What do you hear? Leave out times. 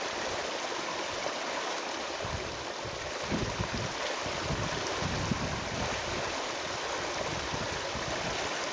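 Steady rushing wash of rain and river water.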